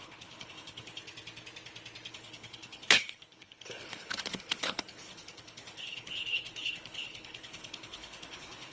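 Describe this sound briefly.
PCP air rifle firing pellets: three sharp shots.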